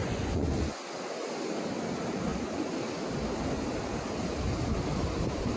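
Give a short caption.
White water rushing steadily down an artificial slalom course.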